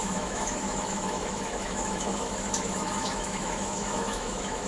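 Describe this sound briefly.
Water running and splashing steadily in a goldfish aquarium, with a steady hum underneath and a few faint ticks.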